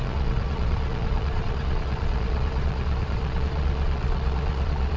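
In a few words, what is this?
car engine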